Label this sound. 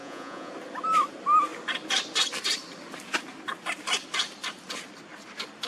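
monkey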